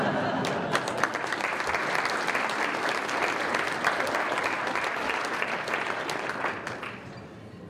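Audience applauding, for about seven seconds, then dying away.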